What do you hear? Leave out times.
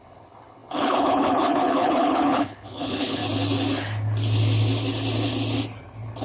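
Felt-tip pen pressed against the spinning cardboard hub of a homemade fan, its tip scraping against the turning cardboard as it draws rings.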